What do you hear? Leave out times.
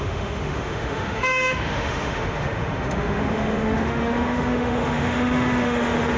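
Roadside traffic: cars, trucks and motorcycles passing.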